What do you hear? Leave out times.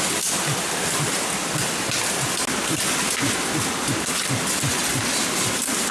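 Dry bamboo leaves and twigs crackling and snapping underfoot and against the body while pushing through undergrowth, over a steady background hiss.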